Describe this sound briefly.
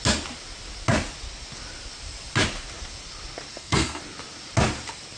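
Bamboo culm being chopped with a blade.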